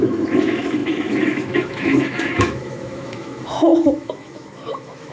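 Mansfield Maverick dual-flush toilet flushing: water rushes loudly through the bowl for about three seconds, then dies down. The bowl is loaded with 25 feet of toilet paper, and the flush is too weak to clear it.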